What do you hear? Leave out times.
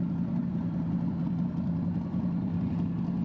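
Drag-race car engines running at the starting line with a steady drone.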